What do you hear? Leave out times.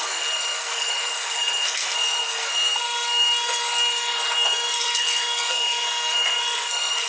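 CNC vertical milling machine cutting a workpiece turned on a fourth-axis rotary table: a steady high whine from the spindle and cutter over a rough, scratchy cutting noise.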